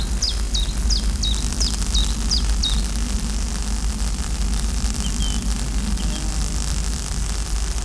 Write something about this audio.
Soundscapes > Urban
Ligne Haute Tension 3 avion
Electric noise & hum of an overhead power line in the countryside; birds in the background. A plane passing. Le bourdonnement et le grésillement d'une ligne à haute tension, dans la campagne bourguignonne. Des oiseaux chantent dans le fond.